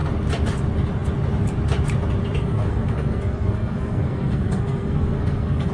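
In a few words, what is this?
room noise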